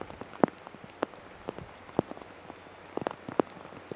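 Raindrops striking a hard surface close by: sharp, irregular ticks, roughly two a second, over a quiet background.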